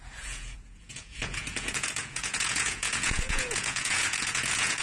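Ground fountain firework starting up about a second in, then spraying sparks with a loud hiss and dense rapid crackling.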